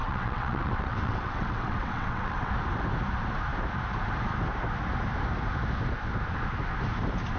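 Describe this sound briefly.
Steady wind rush buffeting the microphone while a road bike is ridden at race speed.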